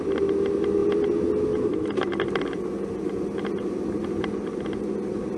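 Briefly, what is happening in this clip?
Engine of a moving road vehicle heard from on board, its pitch shifting up and down with speed, over road noise and frequent small rattles and knocks from the bumpy road.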